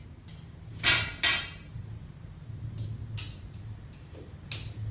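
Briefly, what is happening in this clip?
Sharp metal clicks and clinks, about five in all, as washers and screws are fitted into a steel TV wall-mount bracket held against the wall.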